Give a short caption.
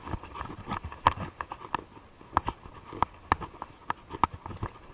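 Mountain bike rolling over a rough dirt and gravel track: irregular sharp clicks and rattles as the bike jolts over bumps, over a steady hiss of tyres on the ground.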